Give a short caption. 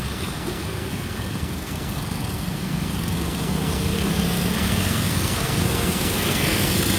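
Road traffic: motor scooters and cars driving past close by, a steady engine and tyre noise that grows slowly louder.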